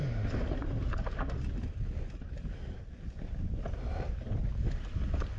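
Mountain bike descending a rough dirt trail: a steady low rumble of tyres over the ground, with the bike rattling in a run of irregular sharp clicks and knocks.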